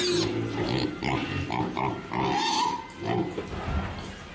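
Piglets grunting in short calls, with one longer, higher squeal a little before the middle, then quieter, softer grunts.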